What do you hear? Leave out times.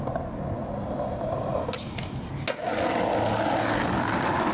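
Skateboard wheels rolling on asphalt, growing louder as the board approaches.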